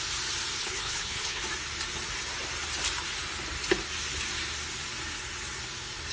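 Chicken pieces sizzling as they sauté in hot oil in a metal pot, a steady frying hiss under the scrape of a utensil stirring them. A couple of sharp knocks of the utensil against the pot come about three and four seconds in.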